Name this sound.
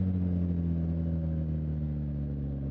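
motorcycle engine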